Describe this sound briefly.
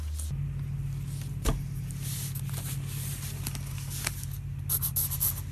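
Wooden pencil writing on lined notebook paper.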